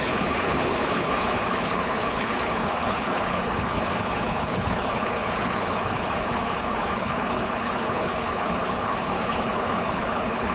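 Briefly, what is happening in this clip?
Passenger train coaches rolling past on the rails as the express train pulls out of the station.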